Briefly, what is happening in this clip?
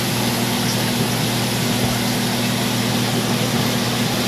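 Steady low hum with an even hiss, from aquarium pumps and circulating water, holding constant throughout.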